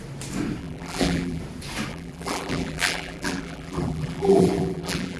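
Footsteps on a gritty concrete floor, roughly one to two steps a second. A voice is heard briefly near the end.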